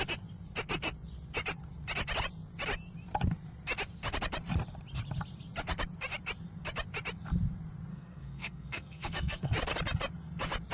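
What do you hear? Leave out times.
Great tit nestlings begging in the nest box: a rapid, near-continuous chorus of short, high, harsh calls, with a low hum underneath.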